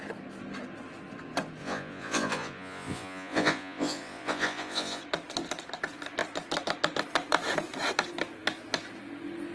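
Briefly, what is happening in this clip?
A spoon stirring sauce in a plastic bowl, clicking and scraping against the sides in quick, irregular taps.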